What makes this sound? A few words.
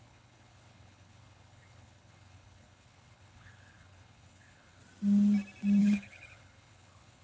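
animal cry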